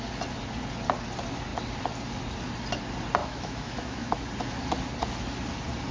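Kitchen knife knocking on a cutting board as gizzard shad is sliced for sashimi: sharp irregular clicks, about two or three a second, over a steady low hum.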